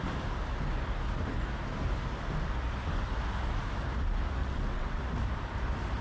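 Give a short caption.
Steady outdoor road-traffic noise, a continuous rumbling hiss without words.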